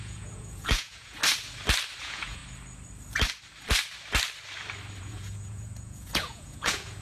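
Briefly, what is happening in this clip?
Six-foot whip cracked overhead with repeated overhand flicks.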